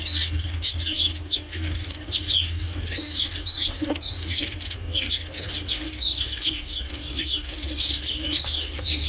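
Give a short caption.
Small songbirds chirping continually, many short high notes in quick succession, over a steady low rumble.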